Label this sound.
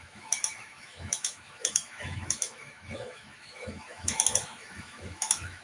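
computer keyboard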